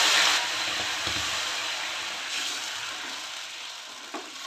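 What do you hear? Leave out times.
Water sizzling on hot caramelised sugar in a metal kadai.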